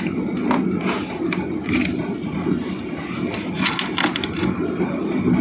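A young rose-ringed parakeet's beak tapping and clicking against a small hand mirror: scattered light clicks, then a quick run of sharper clicks about four seconds in, over a low steady hum.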